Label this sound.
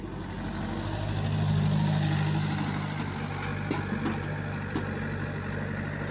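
excavator engine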